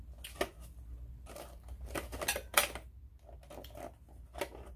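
Clear plastic dome lid being pressed and snapped onto an aluminium foil takeout pan: a run of irregular sharp plastic crackles and snaps, the loudest a little under three seconds in.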